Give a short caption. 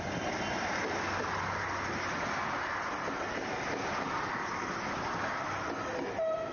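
Danish IC3 Flexliner diesel multiple unit passing close by at speed, a dense rush of wheels and running gear as the cars go past.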